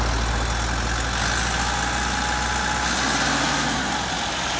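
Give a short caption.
Diesel truck engines at low speed.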